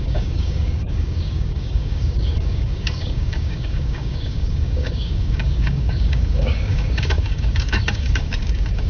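A screwdriver working terminal screws inside a metal outdoor electrical disconnect box, making scattered light clicks and scrapes that come more often in the second half, over a steady low rumble.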